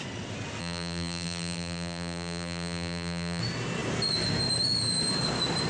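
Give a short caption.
Street traffic: a steady hum of vehicles.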